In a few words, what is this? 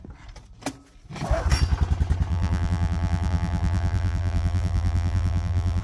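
engine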